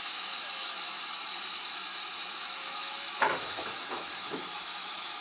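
Southern U class 2-6-0 steam locomotive 31806 hissing steadily as it buffers up tender-first to stock. About halfway through the buffers meet with one sharp metallic clank, followed by two or three smaller knocks.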